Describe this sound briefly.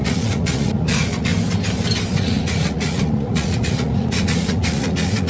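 Aerosol can of car paint spraying in many short hisses in quick succession.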